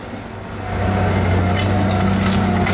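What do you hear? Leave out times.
Caterpillar 550 harvester working a big spruce log with its four-roller Fabtek processing head: the diesel engine revs under hydraulic load as the feed rollers drive the stem through the delimbing knives, and the head's bar saw screams through the log in short cuts a few times.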